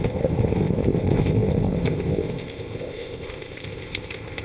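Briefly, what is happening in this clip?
Scuba diver breathing through a regulator underwater.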